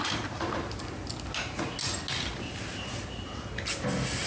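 A few faint clicks of plastic parts being handled. About four seconds in, a LEGO Power Functions Large motor starts with a low, steady electric hum as it drives the rear wheels of the LEGO Technic car.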